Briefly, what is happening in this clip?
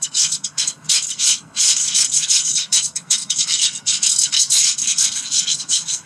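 Metal spoon scraping and rubbing across the ridges of a griddle pan, spreading coconut oil, in a rapid, irregular run of scratchy strokes. A steady extractor fan hums underneath.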